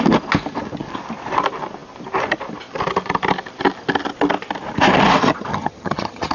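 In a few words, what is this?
cardboard box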